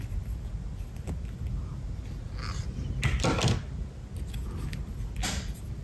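Small plastic toy figure handled and turned in the fingers: faint taps and rubbing, with a quick cluster of sharper plastic clicks a little past halfway.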